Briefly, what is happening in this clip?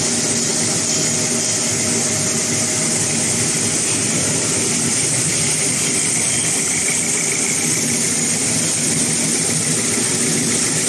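Toilet-paper and kitchen-towel converting machine running steadily: an even mechanical hum and whir from its motors and turning rollers, with a steady high hiss over it.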